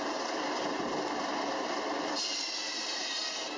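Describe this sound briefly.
Steam-driven circular saw cutting wood.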